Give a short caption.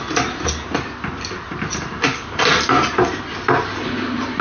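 Scattered light clicks and knocks from a Phillips screwdriver undoing the screws that hold the lid on a DVR recorder's case.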